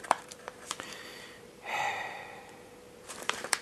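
A cookie packet being handled: scattered sharp crinkles and crackles, with a short louder rustle about two seconds in.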